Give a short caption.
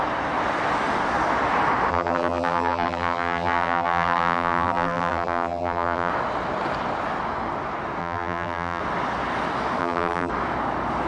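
Motorway traffic: lorries and cars passing, a steady wash of tyre and engine noise.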